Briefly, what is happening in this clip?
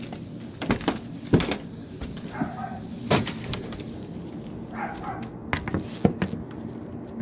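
Steady motor hum with scattered sharp knocks and clicks, from dryer vent cleaning with a rotary brush on a flexible rod.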